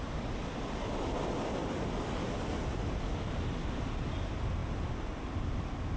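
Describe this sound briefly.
Storm-driven surf washing in and breaking on the shore, with wind rumbling on the microphone.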